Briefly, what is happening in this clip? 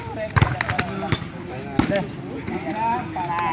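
Sharp smacks of a volleyball being struck by hand and bouncing on a concrete court, a dozen or so scattered through, with players' voices calling out between them.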